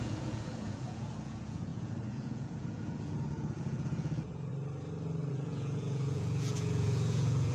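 An engine running steadily with a low hum, getting louder about halfway through and easing off near the end, with a few sharp clicks in the second half.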